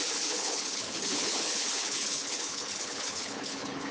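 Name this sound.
corn sheller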